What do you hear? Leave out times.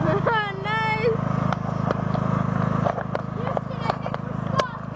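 Unmodified riding lawn tractor with a hydrostatic transmission, its engine running steadily under load as it drives through deep mud ruts.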